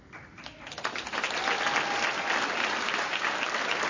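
Audience applauding, the clapping starting about a second in, quickly building up and then holding steady.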